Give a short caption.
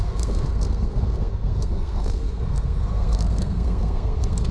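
Wind rushing over a GoPro's microphone on a racing bicycle, a steady heavy low rumble, with frequent sharp rattles and clicks from the bike on the road.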